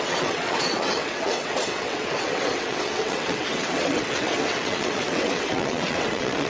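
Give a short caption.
Train running along the track, heard from on board: a steady rolling and rushing noise with the wheels clattering over rail joints.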